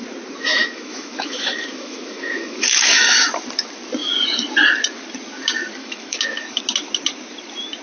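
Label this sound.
paper rustling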